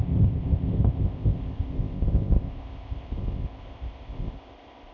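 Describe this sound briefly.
Wind buffeting the microphone.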